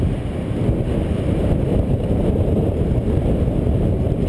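Wind rushing over the microphone of a camera on a moving bicycle: a steady low rumble, a little louder from about half a second in.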